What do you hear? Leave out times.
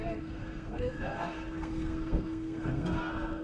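A boat's engine idling with one steady hum, under a low rumble of wind on the microphone.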